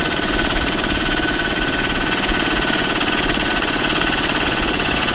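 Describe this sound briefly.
Tractor engine running steadily.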